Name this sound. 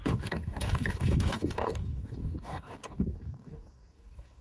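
fish handling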